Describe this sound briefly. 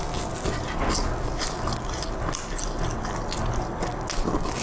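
Close-miked eating of a large fried sesame ball: crunching bites into its crisp, hollow shell and chewing, with dense crackles throughout.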